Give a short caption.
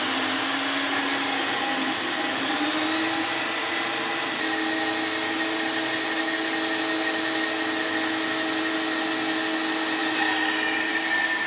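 Scheppach portable metal band saw running and cutting through a rusty square steel tube.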